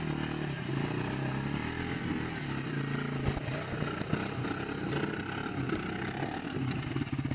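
Quad bike (ATV) engine running at low speed, with a few sharp knocks and clatters. Near the end the engine settles into an even, pulsing low-rev beat.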